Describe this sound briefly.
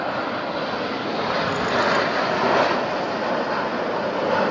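A formation of BAE Systems Hawk T1 jets flying past.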